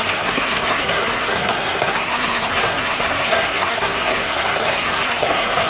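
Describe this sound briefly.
Steady, even patter of water around a small stream pool.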